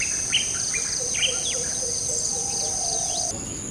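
Outdoor countryside ambience: birds chirping and calling in short, quick notes over a steady high-pitched insect drone. The drone shifts in pitch about three and a half seconds in.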